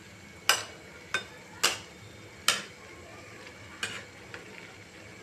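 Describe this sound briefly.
A flat metal spatula knocking and scraping against an aluminium kadhai as fenugreek leaves are stirred. About eight sharp clacks come at uneven intervals.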